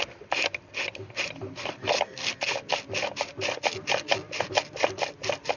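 Carbon brushes and brush-holder springs of a Tata Sumo starter motor scraping and clicking against the armature's commutator as the brush plate is worked on by hand: a faint, quick run of scrapes and clicks, three to five a second.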